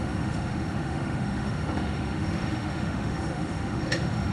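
A steady low rumble of stovetop cooking noise while chopsticks stir food in a small pot, with one light clink of the chopsticks against the pot about four seconds in.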